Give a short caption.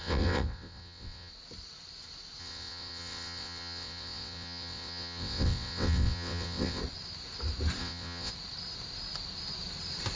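Crickets chirping in a steady high pulsing chorus. It is broken by a few soft thumps and sharp clicks.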